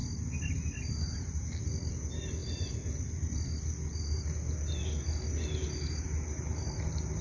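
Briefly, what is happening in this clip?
Steady evening insect chorus of crickets.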